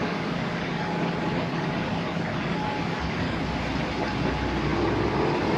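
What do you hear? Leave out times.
Car tyres hissing through hail slush and standing water on a wet road, a steady spray noise.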